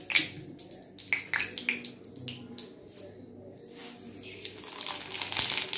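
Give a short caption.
Spices dropped into hot oil in a kadhai for a tempering.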